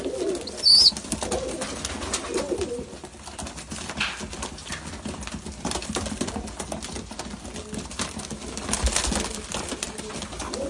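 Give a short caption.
A flock of young high-flying pigeons cooing, many soft coos overlapping throughout.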